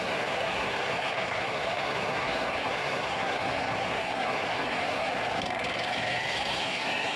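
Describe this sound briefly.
Portable gas generator running steadily.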